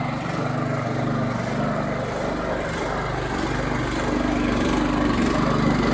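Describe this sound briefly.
Small 6.5-horsepower single-cylinder gasoline engine running steadily, belt-driving a 165-amp Delco alternator, with an inverter loaded by a truck's block heater.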